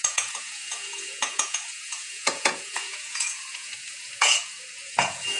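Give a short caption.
Ground green chillies, mustard seeds, cumin, curry leaves and ginger-garlic paste sizzling in hot oil in a nonstick frying pan: the tempering for a spiced potato filling. A wooden spatula stirs it, giving frequent scraping clicks against the pan.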